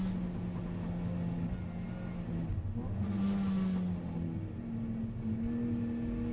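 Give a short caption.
Nissan 370Z race car's 3.7-litre V6, heard from inside the cabin at racing speed. The engine note climbs and drops again and again as it runs through the gears and brakes for corners.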